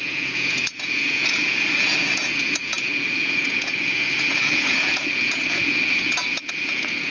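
Lumps of coal clinking and scraping on a small steel firing shovel as they are fed into the firebox of a 5-inch gauge live-steam Royal Scot, a few sharp clinks standing out. Under it a steady hiss of steam from the locomotive runs throughout.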